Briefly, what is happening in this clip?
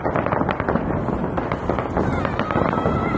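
Fireworks going off.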